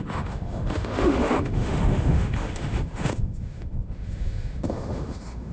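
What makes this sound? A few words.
scraping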